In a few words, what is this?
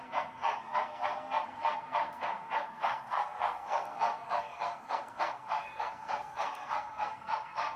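model train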